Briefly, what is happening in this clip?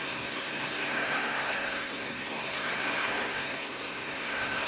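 Cordless stick vacuum cleaner running, its motor a steady high whine with a rush of air.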